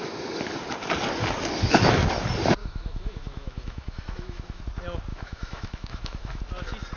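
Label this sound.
rifle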